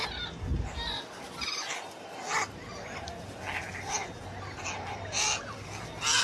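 A flock of Amazon parrots giving repeated short, harsh squawks and calls, one after another.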